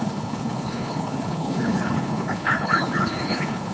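A few faint short bird calls over a low steady outdoor hiss.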